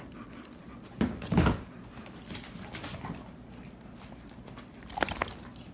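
German Shepherds making short dog vocal sounds while play-fighting up close: one about a second in and another about five seconds in, with light clicks in between.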